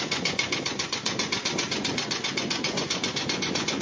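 Hydraulic breaker on an excavator hammering at the concrete base of a minaret in rapid, even blows, with the machine's diesel engine running underneath.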